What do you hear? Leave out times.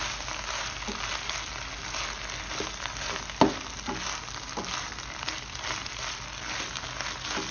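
Diced pork frying in oil with shrimp paste (bagoong) in a pan: a steady crackling sizzle. A spatula stirs it, with occasional sharp clicks against the pan.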